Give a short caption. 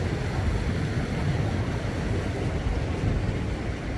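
Small sea waves washing and splashing against low black volcanic rocks along the shore, a steady, even wash of surf.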